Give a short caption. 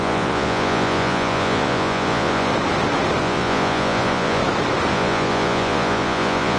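Sogi Falls, a broad waterfall and rapids on a wide river, with white water pouring over rock ledges in a steady, unbroken rush.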